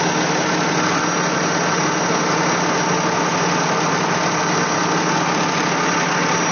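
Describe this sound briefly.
A vehicle engine idling steadily under general street noise.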